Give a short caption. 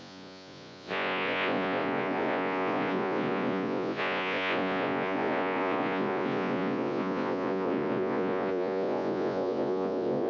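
Thunderstorm: a steady stormy hiss.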